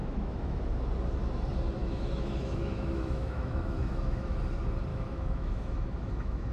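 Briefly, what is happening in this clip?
City street traffic: a steady low rumble of passing vehicles.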